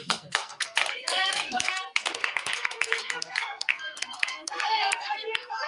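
A small group clapping hands, irregular and uneven, with people talking over it.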